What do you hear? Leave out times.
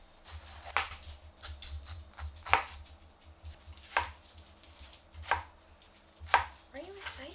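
Kitchen knife cutting zucchini on a cutting board.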